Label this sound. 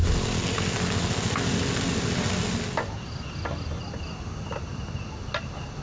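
crickets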